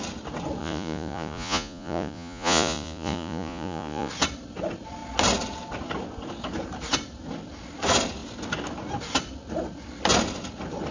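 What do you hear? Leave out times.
CNC plasma table gantry running a felt-tip marker over sheet metal, its drives moving steadily.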